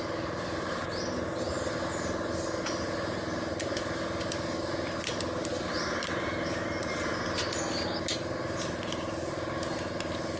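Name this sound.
bike parts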